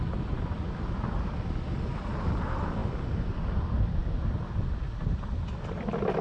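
Wind buffeting the microphone: a steady, uneven low rumble with a faint rush of air. A brief louder burst of noise comes near the end.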